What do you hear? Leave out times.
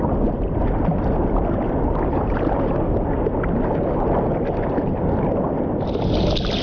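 Water rushing and splashing with wind buffeting an action camera's microphone at the surface of the sea: a loud, steady wash of low noise that changes abruptly a few times.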